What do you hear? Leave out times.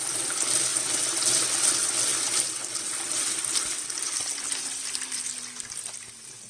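2012 LG top-load washer's tub spinning with water rushing and the drive motor humming steadily.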